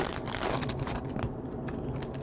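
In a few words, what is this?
foil wrapper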